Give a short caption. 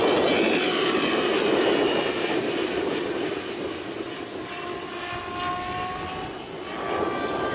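Align T-REX 760 RC helicopter flying overhead in strong wind.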